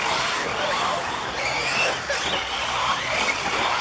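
Off-road RC buggies racing, their motors whining and gliding up and down in pitch as they speed up and slow down.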